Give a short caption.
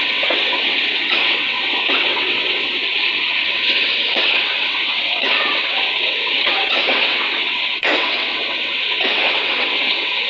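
Chicken and potato pieces frying in hot ghee in a steel pot with freshly added spices, sizzling steadily, while a metal spoon stirs them with irregular sharp clicks and scrapes against the pot.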